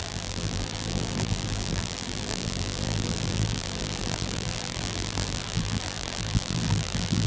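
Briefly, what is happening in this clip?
Multi-tool knife blade shaving thin curls off a stick to make a feather stick, giving faint, scattered scraping strokes. Steady wind noise with irregular low rumbles on the microphone sits over it.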